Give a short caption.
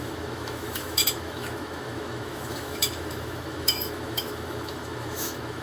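Eating at a meal: about five light, scattered clinks of tableware over a steady low hum.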